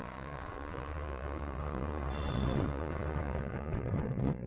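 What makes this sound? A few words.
vehicle horn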